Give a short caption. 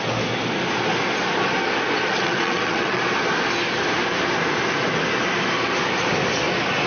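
Gas torch flame burning steadily, a constant loud rushing hiss, with a few faint light ticks.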